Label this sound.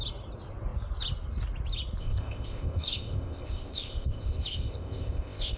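birds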